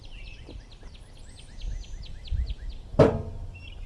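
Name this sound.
lumber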